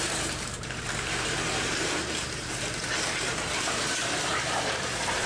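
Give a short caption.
An engine running steadily under a constant rushing noise, with a low, even hum.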